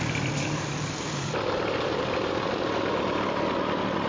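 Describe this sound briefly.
Small single-cylinder petrol engine running steadily to drive a belt-driven air compressor for spray painting.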